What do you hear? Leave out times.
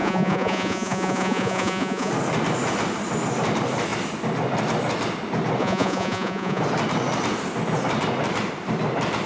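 Korail electric multiple-unit train passing close by at speed, its wheels clicking repeatedly on the rails.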